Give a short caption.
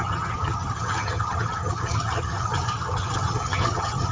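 Chicken stew of chicken, tomatoes and onions simmering in a pot over a gas flame, a steady bubbling hiss.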